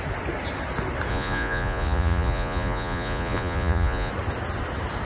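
Insects chirring in a steady, high-pitched continuous trill.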